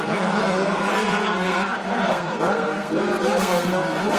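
125cc two-stroke motocross bikes racing, their engines buzzing and revving up and down in overlapping rising and falling pitches as the riders work the throttle.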